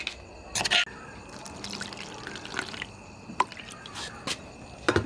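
Water splashing and dripping in a bowl as ground soaked sticky rice (khao buea) is mixed into water to thicken the curry, with a few brief knocks.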